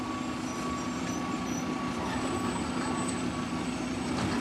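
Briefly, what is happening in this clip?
Mack LR garbage truck with a Heil Rapid Rail automated side-loading arm.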